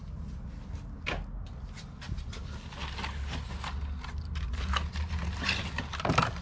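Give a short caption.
Hands rummaging through papers and objects in a cardboard box: paper rustling with scattered clicks and knocks, over a steady low hum.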